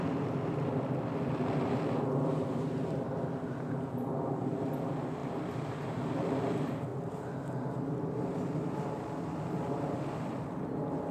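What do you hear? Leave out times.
Long, sustained breaths blown close into a honeysuckle-bark tinder bundle holding a char cloth ember, coaxing the ember into flame, with short pauses between breaths. A steady low hum runs underneath.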